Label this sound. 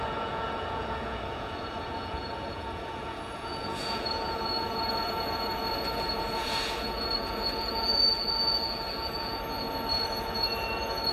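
freight train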